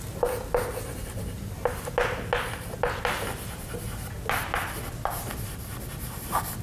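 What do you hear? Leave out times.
Chalk writing on a blackboard: irregular runs of sharp taps and short scrapes as words are written, broken by brief pauses.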